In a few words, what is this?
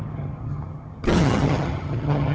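salute cannon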